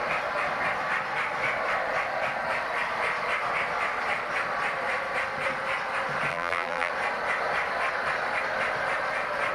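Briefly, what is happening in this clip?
Model railway trains running round the layout: a steady whirring of small motors and wheels with a fast, even clicking over the track.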